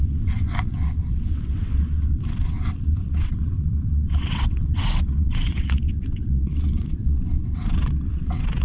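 Grey-and-white cat purring close to the microphone, a continuous low rumble, with short scratchy rustles again and again as its head and fur brush against the camera.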